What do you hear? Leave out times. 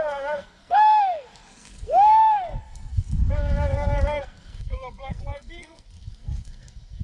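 Beagles baying on a rabbit's trail.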